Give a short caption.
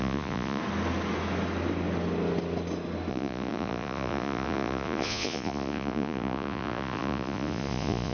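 Class 143 and Class 142 Pacer diesel multiple units pulling away.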